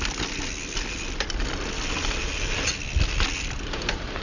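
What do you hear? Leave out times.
Giant Trance mountain bike descending a dirt trail at speed: tyres rolling over the ground, chain and frame rattling, with frequent sharp knocks from bumps and landings. Wind buffets the action camera's microphone with a constant low rumble.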